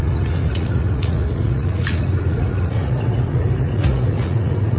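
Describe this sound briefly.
Steady low machine hum, with a few light, sharp clicks scattered through it.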